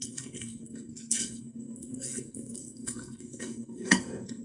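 Close-up wet chewing and lip-smacking of someone eating noodles and sweet potato leaves, a quick irregular run of moist mouth sounds. One sharp click comes about four seconds in.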